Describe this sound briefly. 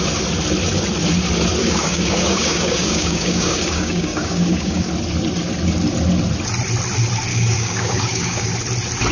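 A few light steps.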